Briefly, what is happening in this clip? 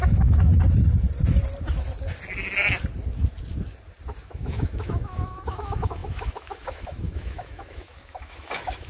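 Chickens clucking around a coop.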